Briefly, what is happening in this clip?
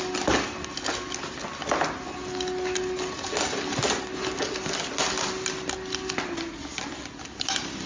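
A kitten chewing and biting a plastic drinking straw.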